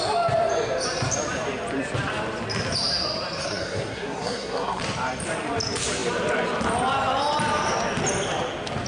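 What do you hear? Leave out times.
A basketball bouncing on a wooden gym floor during play, with players' voices echoing in a large sports hall.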